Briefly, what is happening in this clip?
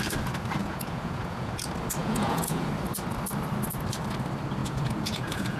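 Clear vinyl transfer tape crackling and clicking as it is rubbed down and peeled off vinyl lettering: faint scattered ticks with a few sharper clicks.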